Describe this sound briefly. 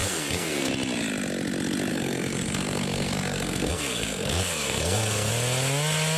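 Stihl MS 462 C two-stroke chainsaw running at high revs while cutting into a spruce trunk. Its pitch dips under load and sweeps back up as the throttle is eased off and opened again, several times.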